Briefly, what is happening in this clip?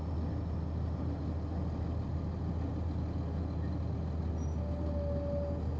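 Cummins ISC diesel engine of a 1999 NovaBus RTS transit bus, heard on board, running steadily at a low, even pitch.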